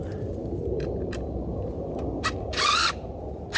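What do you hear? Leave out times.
Cordless drill driving a screw through a wooden bird box into a holly trunk in short trigger bursts.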